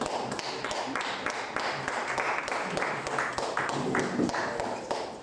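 Irregular sharp taps, several a second, over a faint background murmur.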